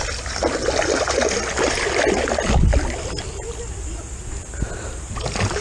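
Water splashing and sloshing in irregular bursts as a large hooked turtle thrashes at the surface on the line, busiest in the first half with a low thump about three seconds in.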